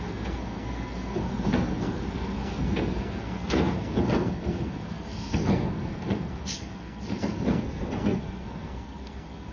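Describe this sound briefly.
Pak-Mor commercial side loader garbage truck running while its arm lifts and tips a commercial dumpster into the hopper, with a steady engine drone throughout.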